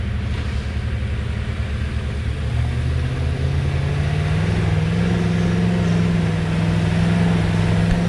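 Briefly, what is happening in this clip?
Off-road vehicle engines running slowly on a rough dirt track.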